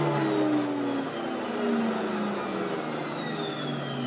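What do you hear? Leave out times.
Bosch AXT 2200 Rapid electric garden shredder's motor and blade at the top of a failed start.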